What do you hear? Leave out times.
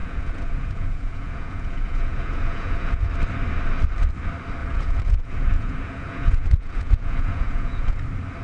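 Mountain bike riding fast down a bumpy dirt trail: wind buffeting the microphone and the tyres and frame rumbling and rattling over the ground. A faint steady whine sits underneath for most of the run.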